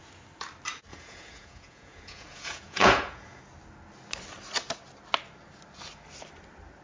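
A cardboard model-train box set down on a wooden tabletop with one sharp thump about three seconds in, among lighter taps and clicks of the box being handled.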